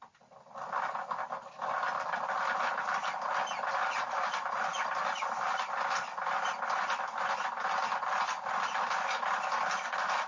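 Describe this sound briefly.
Homemade foot-operated wooden lathe running: the treadle-driven wooden gear train spins the chuck at speed, giving a loud, dense, fast clatter of meshing teeth.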